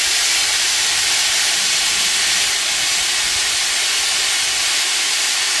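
A steam donkey's boiler venting steam in a loud, steady hiss.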